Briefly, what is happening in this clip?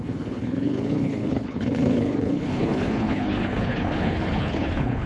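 Enduro motorcycle engine heard from on board, revving up and down as the bike climbs a loose gravel hill.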